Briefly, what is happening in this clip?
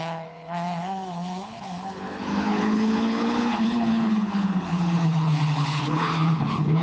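Renault Clio rally car's engine revving hard and dropping back again and again as it is driven flat out through tight turns and gear changes, with tyre noise on the loose gravel surface.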